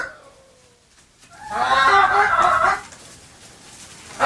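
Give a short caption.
Chickens clucking.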